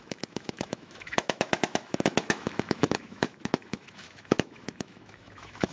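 Rapid, irregular small-arms gunfire: dozens of sharp shots in quick succession, some in close runs like machine-gun bursts, thinning out near the end.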